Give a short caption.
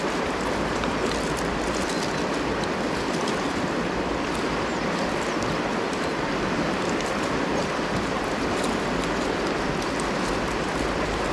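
Steady rush of a river flowing over stones, with occasional faint clicks of dry sticks being handled.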